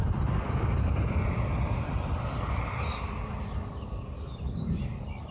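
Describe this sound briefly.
Outdoor storm ambience: steady low rumble of wind on the microphone with scattered short high chirps.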